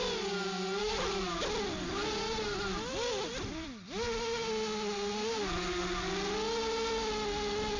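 The brushless motors and propellers of an FPV racing quadcopter whine loudly, picked up by its onboard camera. The pitch rises and falls with the throttle, dips briefly about three and a half seconds in, then holds steady before cutting off just before the end as the motors stop.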